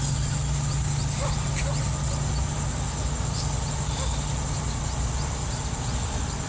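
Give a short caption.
Field ambience: a steady high drone of insects with scattered faint chirps, over a low steady hum.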